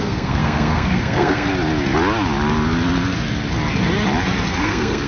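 Dirt bike engine revving up and down over and over as the throttle is worked through a run of jumps. There is a deep drop and climb in pitch about halfway through.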